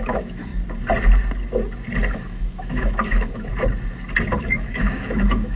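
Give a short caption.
Water slapping against the hull of a small outboard motorboat rocking in light chop, with a low, uneven rumble and a few sharp knocks from the hull.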